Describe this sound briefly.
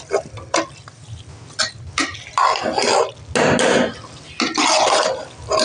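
Metal spoon scraping and knocking in a metal pot, stirring fried masala into boiled split urad dal.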